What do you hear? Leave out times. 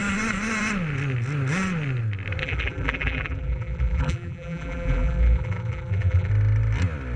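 Two-stroke petrol engine of a 1/5-scale KM Baja RC buggy, heard from a camera mounted on the buggy.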